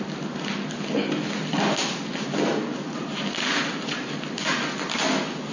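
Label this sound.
plastic wrapping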